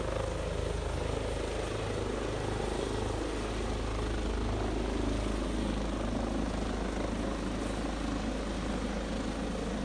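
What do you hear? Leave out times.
Airbus H145 helicopter lifting off and climbing away, with a steady loud rotor and twin-turbine noise.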